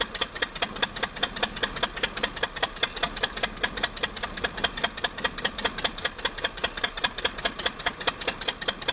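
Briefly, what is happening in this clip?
Verner 3V three-cylinder radial engine on a Legal Eagle XL ultralight being started: a click and a short steady whine as it is cranked.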